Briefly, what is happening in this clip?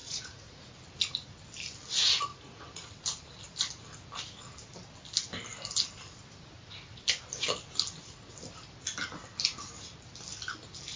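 Eating by hand: fingers squishing rice with dal and curry on a steel plate, and wet chewing, heard as soft squishes, clicks and smacks at irregular intervals.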